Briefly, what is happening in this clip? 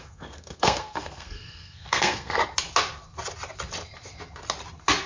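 Scissors snipping through clear plastic packaging, with plastic crinkling and rustling between the cuts: an irregular string of snips and crackles.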